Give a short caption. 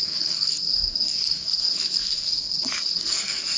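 A steady, high-pitched chorus of night insects like crickets. It is broken now and then by short sharp clicks and rustles as leafy plants are picked by hand.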